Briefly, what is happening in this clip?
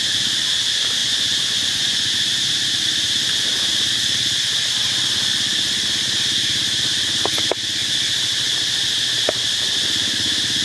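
Steady chorus of insects, a constant high-pitched buzzing drone without a break.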